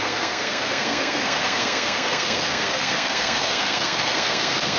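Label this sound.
model train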